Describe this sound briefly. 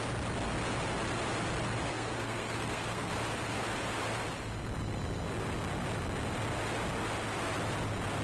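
Electric motor and propeller of a GWS Slow Stick RC plane, heard through the camera riding on board: a steady low drone with a thin high whine.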